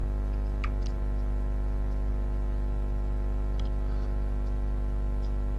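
Low steady electrical hum with a few faint, sparse clicks.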